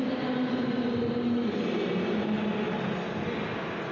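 Steady, echoing background din of a large sports hall, with a sustained humming tone that drops in pitch about two seconds in.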